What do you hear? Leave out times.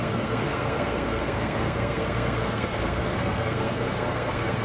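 A vehicle's engine idling, a steady low hum that holds level without revving.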